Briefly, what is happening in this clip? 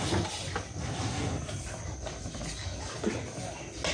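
Tableware during a meal: faint clinks of cutlery against plates and cups.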